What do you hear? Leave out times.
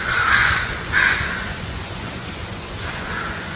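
Crows cawing repeatedly.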